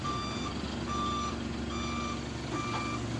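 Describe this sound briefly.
An ACE 20-ton crane's diesel engine running steadily, heard from inside the cab.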